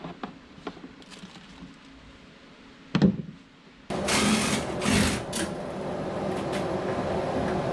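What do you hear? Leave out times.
Plastic clicks and knocks as the parts of an inline duct fan and its housing are handled and fitted together.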